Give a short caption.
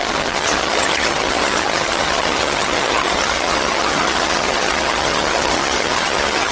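Small creek running over rocks: a steady rush of flowing water, with a few brief low bumps.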